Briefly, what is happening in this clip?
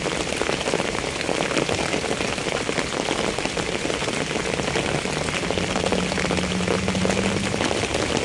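Steady rain falling on a surface, a dense, even hiss of many small drop impacts, with no change in strength.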